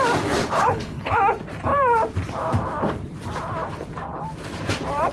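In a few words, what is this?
puppy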